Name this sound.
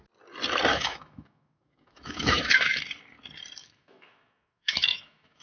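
plastic parts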